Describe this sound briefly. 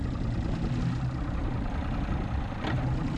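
Mercury Optimax 200 HP two-stroke V6 outboard idling steadily.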